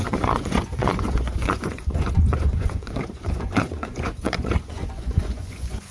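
Wooden chopsticks stirring durian flowers through thick flour batter in a thin plastic tub: dense, irregular clicking and tapping of the sticks against the plastic.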